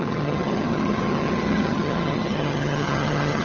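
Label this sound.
tractor engine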